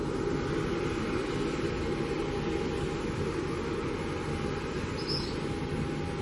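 De Havilland Canada DHC-6 Twin Otter's twin turboprop engines running steadily as it taxis: a low, even drone with a thin steady whine above it.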